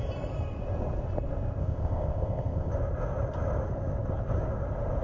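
Steady low rumble of a fishing boat's engine running, with wind and water noise over it.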